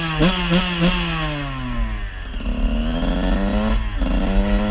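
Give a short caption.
Suzuki RM125 two-stroke single-cylinder dirt bike engine under way, its pitch rising and falling as the throttle is opened and rolled off.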